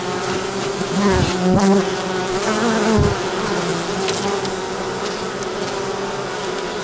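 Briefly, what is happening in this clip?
Honeybee colony humming steadily inside a frameless Japanese box hive. A few short knocks and rustles break in.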